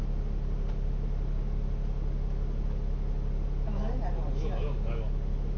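Double-decker bus's diesel engine idling steadily while stopped, heard from on board. A voice is heard briefly about four to five seconds in.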